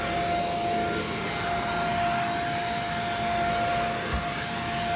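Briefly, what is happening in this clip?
Shark upright vacuum cleaner running on carpet: a steady motor whine holding one pitch over a rush of air that rises and falls slightly.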